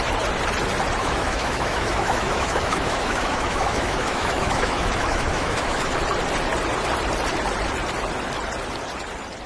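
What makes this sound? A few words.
water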